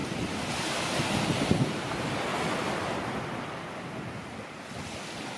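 Wind buffeting the microphone in irregular low gusts, over a rushing hiss that swells about a second in and eases off near the end.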